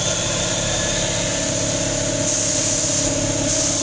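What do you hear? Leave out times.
A steady mechanical hum with hiss over it.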